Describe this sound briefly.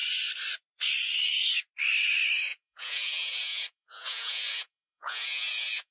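Recorded hunting lure call of the chồn đèn, a small wild carnivore.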